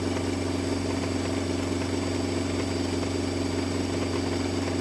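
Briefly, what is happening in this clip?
Toy Miele and Bosch washing machines running through a wash cycle, their small electric drum motors giving a steady, unchanging hum.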